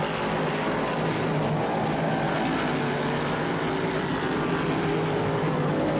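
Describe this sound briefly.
A pack of big-block and small-block V8 dirt modified race cars running around the track, a loud steady engine drone with several pitches wavering up and down as the cars come past.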